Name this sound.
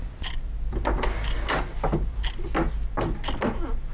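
doorbell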